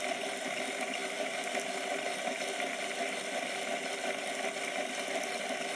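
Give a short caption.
Rapido OO-gauge Metropolitan Railway E-Class tank engine model running on a rolling road: the steady whirr of its electric motor and geared drive, with the rollers turning under the wheels.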